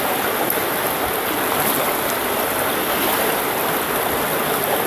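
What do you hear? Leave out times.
Shallow stream rippling over rocks, a steady rush of running water.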